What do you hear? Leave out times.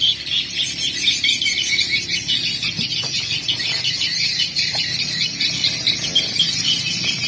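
Steady high-pitched insect chorus, shrill and unbroken.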